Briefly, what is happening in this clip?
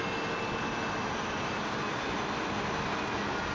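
Caterpillar 637K twin-engine wheel tractor-scraper working, its diesel engines giving a loud, steady drone with higher tones that drift gently up and down in pitch.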